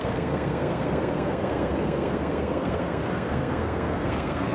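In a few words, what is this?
go-kart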